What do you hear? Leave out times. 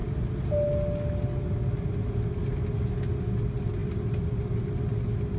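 Cabin noise inside an Airbus A330-300 over the wing while it taxis: the steady rumble of the engines at taxi power with a low hum.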